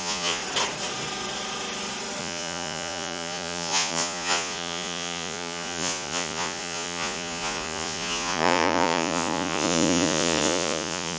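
A hydraulic concrete block making machine runs through its pressing cycle with a steady motor hum. There are a few sharp clanks about three and a half to four and a half seconds in, and a louder, noisier stretch from about eight and a half to ten and a half seconds in.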